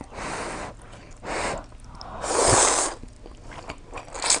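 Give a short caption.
A person eating hot instant noodles with water spinach close to the microphone: an irregular string of slurps and chewing.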